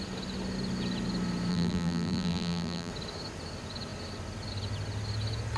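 Low, steady drone of an EMD SD70MAC diesel-electric locomotive's 16-cylinder two-stroke engine, working as the rear distributed power unit of a freight train as it pulls away. The note shifts lower about halfway through.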